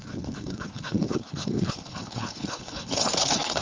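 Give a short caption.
Small child's wagon rolling on asphalt as a Chow Chow pulls it on a leash, its wheels rumbling, with many quick ticks from the dog's paws and the walker's steps on the pavement.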